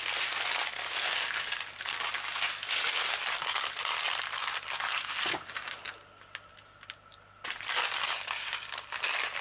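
Small plastic bags of diamond-painting drills crinkling as they are handled, with a pause of about a second and a half a little past halfway.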